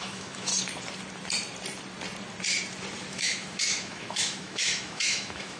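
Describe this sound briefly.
Cats and kittens chewing and biting into roast chicken.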